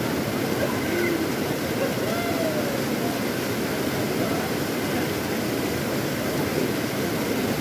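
Steady rush of river water tumbling over rocks and a small waterfall, with faint distant voices of bathers calling over it.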